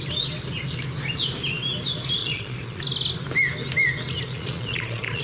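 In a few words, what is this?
birds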